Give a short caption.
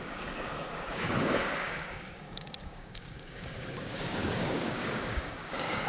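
Sea waves washing onto a pebble beach.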